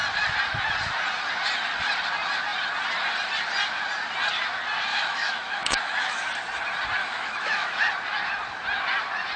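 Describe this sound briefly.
Large flocks of snow geese flying over, a dense unbroken chorus of honking calls from many birds at once.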